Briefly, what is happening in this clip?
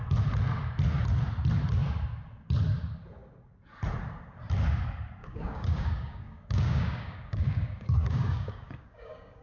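A basketball striking the rim and backboard and bouncing on the gym floor again and again as free throws are shot in quick succession. Each hit is a heavy thud that echoes around the hall.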